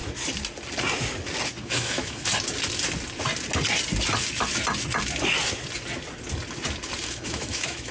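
Scattered clicks, taps and rustles of hands handling hose fittings and parts, with a cluster of short sharp clicks about three and a half to five and a half seconds in.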